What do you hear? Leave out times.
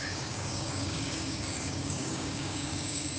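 Compressed air hissing from an air blow gun nozzle, blowing wet effect paint into swirls on a guitar body.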